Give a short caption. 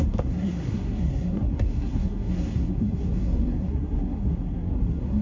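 A truck's engine idling, heard from inside the parked cab as a steady low hum with a constant tone.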